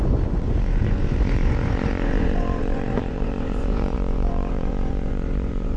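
A motor running steadily under a loud, rough low rumble; from about two seconds in its even engine hum comes through clearly.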